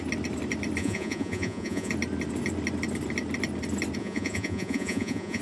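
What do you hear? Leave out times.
Two-stroke kart engine idling with a steady, fast rattle.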